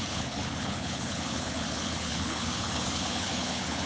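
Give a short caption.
Engines of a Terex RH170 hydraulic mining front shovel running with a steady, loud drone while the machine swings and digs.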